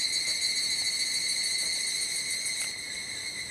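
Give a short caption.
Insects trilling in a continuous high-pitched drone that swells louder a few times and fades back.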